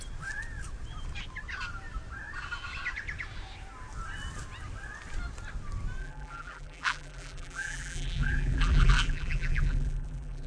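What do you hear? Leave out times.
Wild birds calling, a short arched call repeated over and over amid other chirps.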